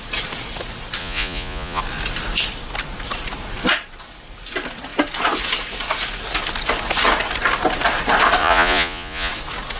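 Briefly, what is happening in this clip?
Handling noises: rustling, small clicks and knocks as protective goggles are put on and long gloves are pulled on.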